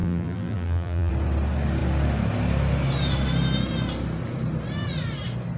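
A cat meowing twice: a wavering call about three seconds in, then a shorter rising-and-falling meow about five seconds in, over a low background hum.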